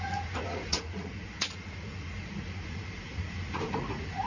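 Hand-held gas lighter clicking twice at a gas stove burner, then an aluminium pot being set on the stove, over a steady low hum.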